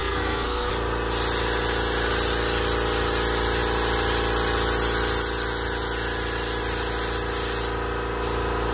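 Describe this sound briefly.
Air-powered spray gun hissing as it sprays base coat onto a motorcycle rear fender, on and off in stretches with each trigger pull. A steady machine drone runs underneath.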